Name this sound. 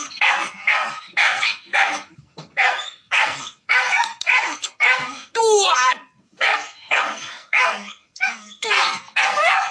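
dog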